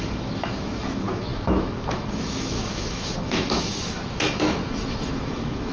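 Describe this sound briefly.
Wooden rolling pin and utensils knocking and clacking on a dough work table.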